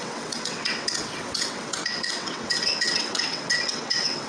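Repeated light clinks, about three a second, as an upturned container is tapped against the rim of a ceramic bowl to knock fresh cream out into it.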